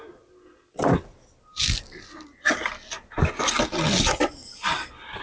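Paper-pulp egg crates and cardboard inserts scraping and crunching against each other and the plastic tub as they are handled and pushed into place. A series of irregular rustles, with a sharp knock about a second in.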